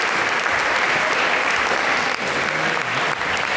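Audience applauding steadily after a performance: a dense patter of many hands clapping.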